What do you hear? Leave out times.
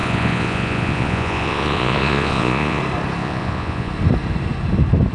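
Wind gusts buffeting the microphone, with a motor vehicle passing along the road.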